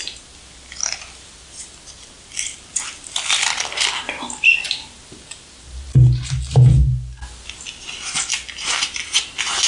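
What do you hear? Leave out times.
Close-miked crisp crackling and rustling from a potted plant being worked with gloved hands and pruning shears. A few low thumps come through it.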